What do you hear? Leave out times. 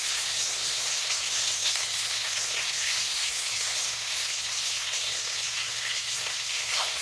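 Pork spareribs sizzling in a hot metal roasting pan fresh from the oven, a steady hiss.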